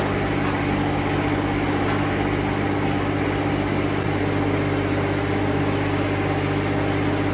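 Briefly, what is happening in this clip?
John Deere X758 garden tractor's three-cylinder diesel engine running steadily at a constant speed, with a few faint clicks over it.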